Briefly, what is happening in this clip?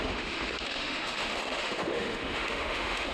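Mountain bike ridden on a dirt trail: wind buffeting the camera's microphone as a steady rushing noise, with tyre noise and light clicks and rattles from the bike.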